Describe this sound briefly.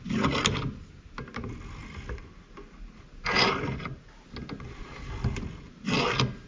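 Bench vise screw being turned by its sliding T-handle in repeated strokes.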